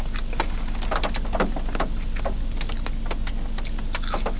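French fries being eaten: scattered small crunches and clicks of chewing and of handling the sauce cup, over a steady low hum inside the car.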